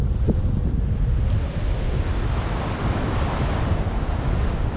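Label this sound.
wind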